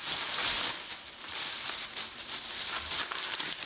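Thin plastic bags rustling and crinkling as hands dig through them to pull out packets of powdered kissel, a steady crackly rustle.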